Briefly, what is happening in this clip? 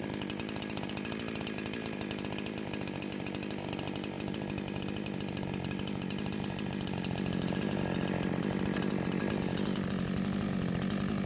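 Total 49cc two-stroke gasoline chainsaw engine idling steadily.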